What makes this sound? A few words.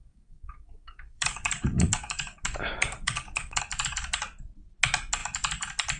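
keyboard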